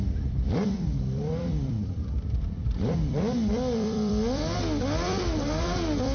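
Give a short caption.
Motorcycle engine revved hard and repeatedly, the pitch rising and falling over and over with one longer held pull, while the rear tyre spins in a smoky burnout.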